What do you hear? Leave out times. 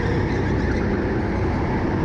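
Rental go-kart racing on track, heard on board.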